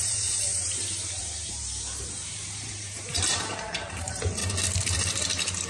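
Bathroom sink faucet running into the basin while the house's main water is shut off, the stream weakening as the line pressure bleeds down. A louder surge about three seconds in, then uneven splashing.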